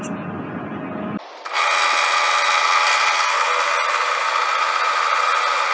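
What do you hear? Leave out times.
Benchtop drill press running, its quarter-inch bit boring a hole in a small block of wood: two stretches of steady motor and cutting noise.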